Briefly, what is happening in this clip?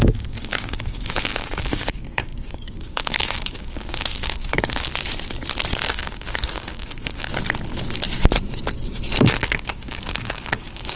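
Blocks of plain 2POOD gym chalk crushed and crumbled by hand in a bowl: continuous crunchy, dry crumbling, with frequent sharp snaps as chunks break apart and a few louder cracks along the way.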